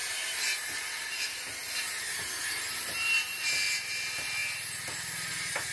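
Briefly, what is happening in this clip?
Handheld electric power tool cutting along a wooden plank.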